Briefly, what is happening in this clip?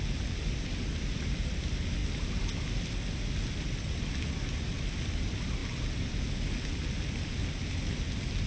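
Steady, even outdoor hiss with a low rumble underneath, unchanging throughout, with no single event standing out.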